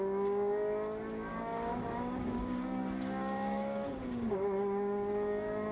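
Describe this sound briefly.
Honda Civic SiR's 1.6-litre four-cylinder VTEC engine driven hard, heard from inside the cabin.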